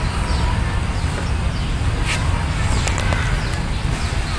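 Outdoor ambience: a steady low rumble with a few scattered light clicks and faint bird chirps.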